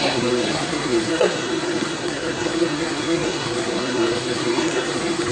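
A steady motor hum with a constant drone, as from a kitchen appliance fan. A single sharp knock comes about a second in, and two short, loud, noisy bursts come near the end.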